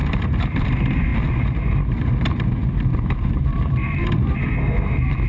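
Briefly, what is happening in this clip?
Steady, loud rumble and wind noise as the Single Astir glider rolls across a grass airfield, heard from a camera mounted on the glider.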